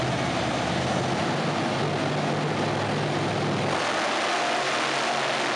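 Monster truck engines running hard as two trucks race, a loud, dense mechanical noise; the low engine drone eases off about three and a half seconds in.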